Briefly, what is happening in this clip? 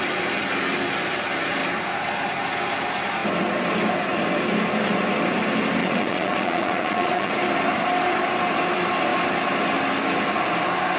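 Metal lathe running while a twist drill in the tailstock chuck bores into the spinning gear blank, opening the bore in stages with successively larger drills.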